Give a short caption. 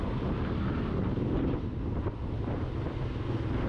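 Motorcycle engine running at low speed, heard from the rider's seat, with a steady low drone that shifts a little as the throttle changes.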